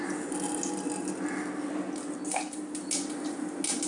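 Mustard seeds sizzling in hot oil, with a few sharp pops in the second half as the seeds start to splutter: the tempering oil is hot enough.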